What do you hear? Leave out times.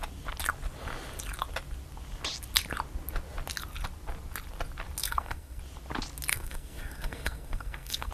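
Close-miked eating sounds of a person biting and chewing a gravy-dipped burger: wet mouth clicks and soft crunches at an irregular pace, over a low steady hum.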